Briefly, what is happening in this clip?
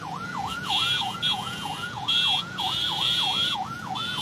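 Police vehicle siren in a fast yelp.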